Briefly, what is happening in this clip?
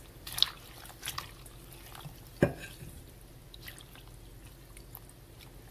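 Water poured from a metal bowl into a glass blender jar packed with torn paper scraps, its pitch rising as the jar fills. Later a stand blender is pulsed in several short bursts.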